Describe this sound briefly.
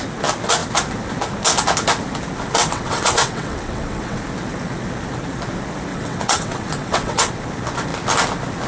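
A plastic megaminx puzzle being turned quickly by hand during a solve: irregular runs of sharp plastic clicks as its faces snap round, with short pauses between runs.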